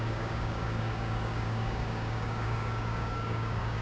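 Steady low mechanical hum under an even hiss, with a faint high steady tone; nothing starts or stops.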